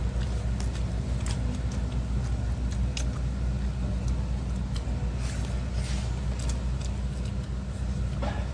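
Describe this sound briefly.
A steady low engine drone runs throughout. Scattered light clicks and taps sound over it, from hands and a spoon at a meal laid out on banana leaves.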